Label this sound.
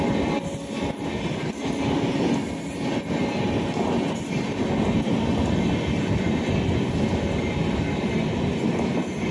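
train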